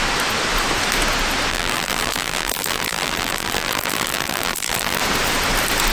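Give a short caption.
Freshly lit campfire crackling: a scattering of sharp pops over a steady hiss.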